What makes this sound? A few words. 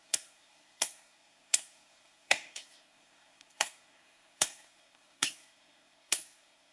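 chopping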